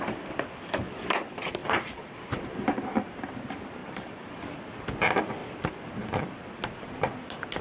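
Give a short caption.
Sheets of printer paper being handled and laid down on a wooden tabletop: scattered rustles and light, irregular taps.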